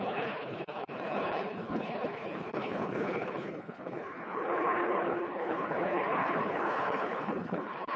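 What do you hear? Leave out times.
Airbus A340-600's four Rolls-Royce Trent 500 turbofans on approach: a steady jet rumble with a thin high whine on top.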